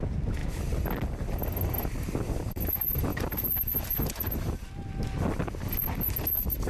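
Wind buffeting the camera microphone over a steady low rumble, with frequent knocks and rattles from a Giant Trance full-suspension mountain bike's tyres, chain and frame on a dry dirt downhill trail at speed.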